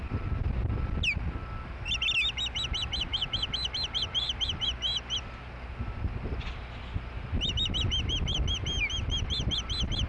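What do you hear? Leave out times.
Osprey calling.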